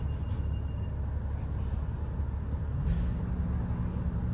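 Inside a 2021 Nova Bus LFS Hybrid transit bus on the move: a steady low rumble of drivetrain and road. About three seconds in there is a brief hiss, and a steady low hum sets in and holds.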